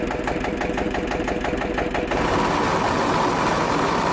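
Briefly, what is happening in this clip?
Small electric motor of a homemade mini flour-grinding machine running with a rapid, even rattle.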